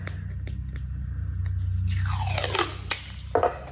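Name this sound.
masking tape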